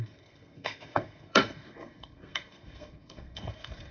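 Scattered light clicks and taps of tableware being handled at a dinner table: plates set down and utensils moved, with one sharper knock about one and a half seconds in.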